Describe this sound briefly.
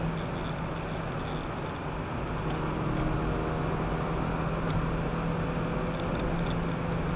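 Citroën DS3's 1.6-litre petrol engine heard from inside the cabin under hard acceleration.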